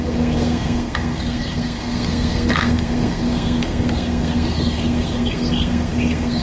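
Outdoor ambience: small birds chirping intermittently in the background over a faint steady low hum, with a single brief click a little under three seconds in.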